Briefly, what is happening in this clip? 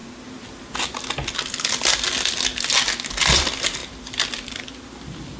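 Foil wrapper of a Topps Museum Collection card pack crinkling as it is torn open by hand.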